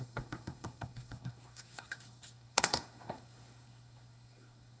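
ZIG 2-way glue pen tip dabbed quickly on cardstock: light taps about six a second, slowing and stopping about two seconds in. Near three seconds comes one short, louder clatter as the paper word is handled.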